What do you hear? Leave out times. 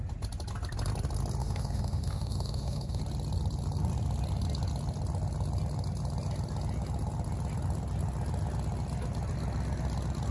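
Car engine idling, a steady low sound.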